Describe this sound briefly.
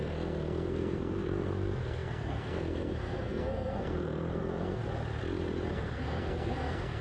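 Dirt bike engines running hard, their pitch rising and falling over and over as the throttle opens and closes.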